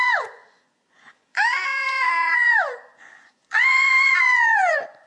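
Three long, high wails from one voice, each held on one pitch for more than a second and then sliding down at the end, with a short lower sound under the middle wail.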